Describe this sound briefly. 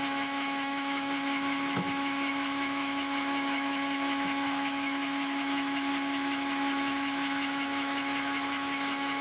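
A Dremel-type rotary tool driving a belt-driven tool post grinder spindle, running at a steady pitch along with the turning 7x mini lathe, while a small grinding point grinds the chuck jaws true. A steady whine with a faint hiss; it does not change.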